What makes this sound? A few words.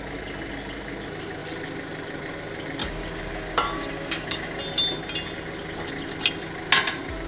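hand tool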